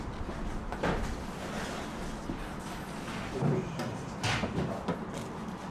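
Four or five sharp knocks and clatters, the loudest about a second in and near the middle, over a steady kitchen background noise.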